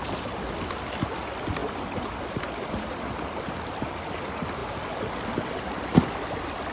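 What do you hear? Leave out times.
Shallow glacial meltwater stream running steadily across a silty outwash flat.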